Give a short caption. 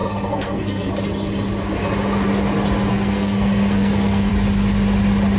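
Fisher & Paykel WM1480P front-loading washing machine pumping out water as its intermediate spin begins.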